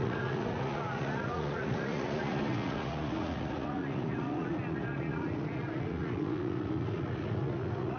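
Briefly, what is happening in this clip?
Several sport mod dirt track race cars' V8 engines running hard around the oval. The engine note rises and falls in pitch as the cars pass and throttle through the turns.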